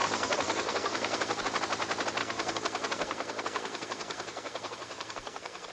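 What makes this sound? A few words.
helicopter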